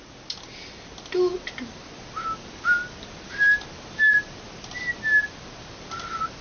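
A man whistling idly to himself: about seven short, clear notes starting about two seconds in, stepping up in pitch and then dropping back, with a few faint clicks between them.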